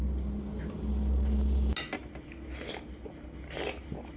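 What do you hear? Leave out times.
Metal fork clinking and scraping against a ceramic bowl as food is stirred and lifted: scattered sharp clicks.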